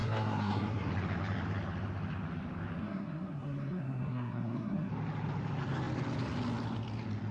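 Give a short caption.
Piston-engined propeller aircraft droning in flight, the engine pitch sliding slowly down as they pass.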